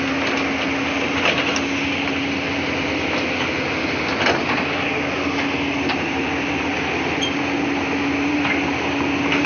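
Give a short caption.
Tracked excavator's diesel engine running steadily with a constant hum, with a few short sharp knocks scattered through.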